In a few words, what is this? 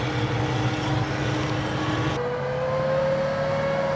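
armored vehicle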